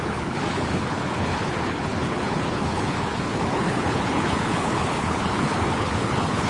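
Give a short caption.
Rough winter sea breaking and churning over a rocky shore.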